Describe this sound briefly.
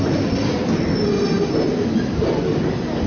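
Indian Railways passenger coaches rolling past at a platform, with a steady rumble of wheels on rails, irregular clacks over the rail joints and thin, high wheel squeals.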